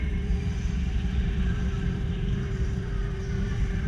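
Wind buffeting the microphone during a zip line ride, a heavy steady rumble, with the even hum of the trolley's wheels running along the steel cable. One sharp click about four seconds in.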